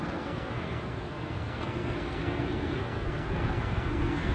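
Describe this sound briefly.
A train passing close by: a steady rumble of wheels on the track, with a low drone running through it.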